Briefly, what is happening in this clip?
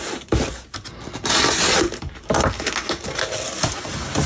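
A box being opened by hand: irregular bursts of rustling, crinkling and scraping of the packing, with a few sharp clicks.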